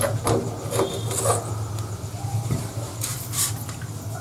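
Fingers lifting raw fish pieces off a perforated steel plate and laying them into a steel tiffin box of mustard paste: soft rubbing and scraping on the metal with a few brief clicks, over a steady low hum.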